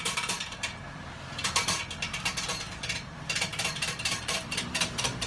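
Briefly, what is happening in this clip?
Large wood lathe turning a 40 cm-diameter timber stair post while a hand-held turning chisel roughs it down, the tool knocking and scraping rapidly against the still-squared corners of the blank. The cutting noise eases off briefly a few times as the tool is lifted or moved along the rest.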